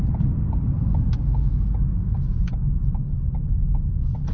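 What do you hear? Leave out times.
Steady low engine and tyre rumble heard from inside the cabin of a 2019 Ford Kuga petrol SUV on the move.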